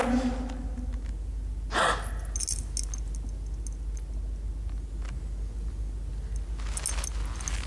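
Loud comic fart at the start that drops in pitch and trails off in a held low tone, then a shorter, lower fart about two seconds later.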